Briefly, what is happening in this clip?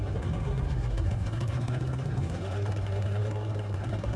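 Chevrolet 454 big-block V8 in an old motorhome, running on stale gasoline poured down the carburetor because mice chewed the fuel line.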